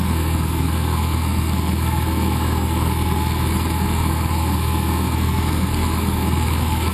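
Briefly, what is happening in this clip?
Cessna 172's piston engine and propeller droning steadily in level flight, heard from inside the cockpit as a deep, unchanging hum.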